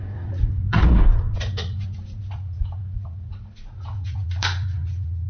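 An interior door thuds shut about half a second in, followed by a few light clicks and taps and one sharp click near the end, over a steady low hum.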